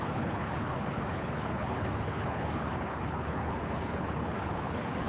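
Steady city traffic noise: an even, unbroken hiss and rumble with no distinct events.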